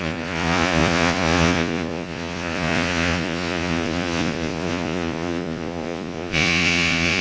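New Holland combine harvester running while cutting and threshing a standing grain crop: a steady, dense engine and machinery noise. Near the end the sound switches abruptly to a different machine running with a steady high whine.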